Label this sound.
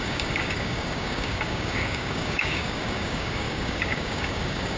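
clicks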